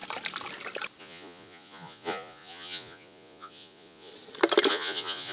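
A knife cutting ash gourd into cubes on a wooden board, a few crisp cuts and knocks. About four and a half seconds in, a short cluster of splashes as the cubes slide off the board into a pot of lime water.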